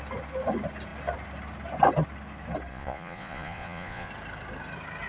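Stones and rock tipped from a wheeled excavator's bucket into a tractor trolley, clattering onto the load in a handful of knocks, the loudest about two seconds in. A steady low engine hum runs underneath.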